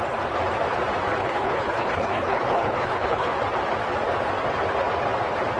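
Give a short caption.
Steady rushing of running water, an even, unbroken wash of sound.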